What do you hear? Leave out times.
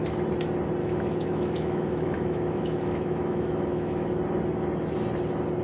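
A silicone spatula stirring rice, lentils and water in a pot, with light sloshing and scraping, over a steady hum.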